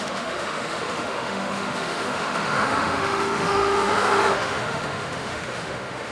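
A motor vehicle's engine passing close by, growing louder for about three seconds and then falling away quickly, over the steady hubbub of a busy street with voices.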